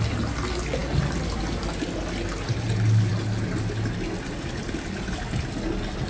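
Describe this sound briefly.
Water trickling from the spouts of a stone wall fountain into its basin, over low street ambience.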